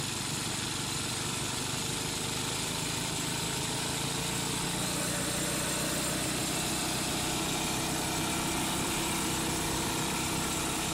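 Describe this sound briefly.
A small single-cylinder 3 HP Briggs & Stratton gasoline engine runs at raised throttle, belt-driving a two-stage reciprocating Quincy 325 air compressor.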